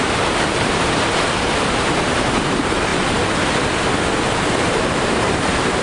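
Whitewater rapids of an artificial slalom course rushing steadily and loudly.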